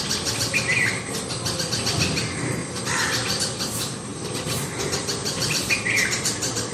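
Background birds chirping in short calls, over a fast, even ticking trill of insects.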